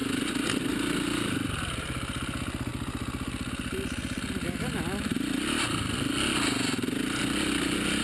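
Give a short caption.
Enduro dirt bike engine running under load on a rocky uphill trail, its revs rising and falling continuously as the rider works the throttle.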